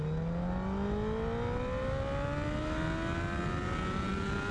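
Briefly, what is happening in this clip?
Honda CBR1000RR's inline-four engine under heavy wind rush. It first holds a slowly rising pitch.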